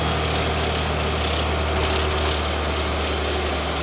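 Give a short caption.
Heavy gravel truck's engine running as it drives, heard from inside the cab, its note rising and falling as speed changes. Occasional short knocks and rattles.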